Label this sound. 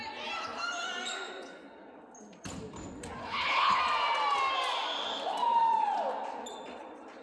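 cheering players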